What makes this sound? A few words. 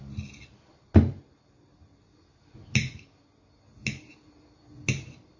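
kitchen utensils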